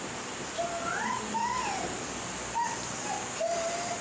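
Felt-tip marker squeaking on a whiteboard as a word is written: a long wavering squeak a little under a second in, then several short squeaks with each stroke.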